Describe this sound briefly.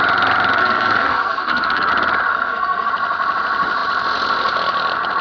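Quad bike engines running through a flooded track, one engine humming steadily throughout.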